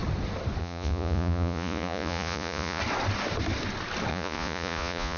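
Wind buffeting the microphone over a river current, giving way about two seconds in to the steady hiss of fast, shallow river water rushing over rocks close by.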